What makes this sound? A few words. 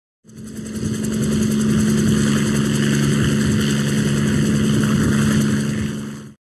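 helicopter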